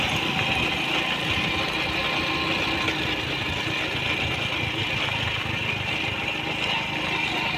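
Motorcycle engine running steadily while riding, heard from on the bike, with wind and road noise over it.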